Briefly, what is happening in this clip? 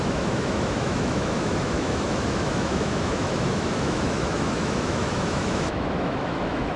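Alpine mountain river rushing over rocks and rapids: a loud, steady white-water noise. Its hiss brightens and dulls abruptly a few times.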